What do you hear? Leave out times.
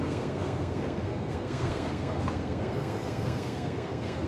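Freight train of flat wagons loaded with steel coils rolling steadily past.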